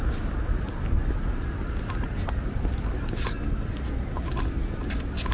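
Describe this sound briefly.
City street ambience at night: a steady low rumble of distant traffic, with scattered light clicks and taps.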